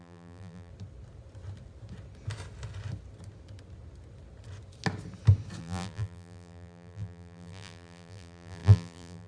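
Rubber mallet striking the spine of a small fixed-blade neck knife, driving it through a cable of three copper wires laid on a wooden board: dull knocks, three in quick succession about halfway through and one more near the end.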